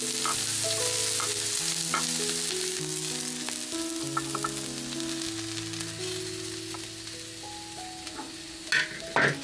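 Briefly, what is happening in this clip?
Bean sprouts sizzling as they are stir-fried in a hot wok, with a metal spatula knocking and scraping against the wok.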